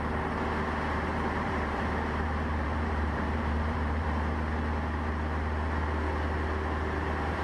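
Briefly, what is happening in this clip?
Light aircraft's piston engine and propeller droning steadily, heard inside the cockpit over heavy airflow hiss during a dive and pull-up.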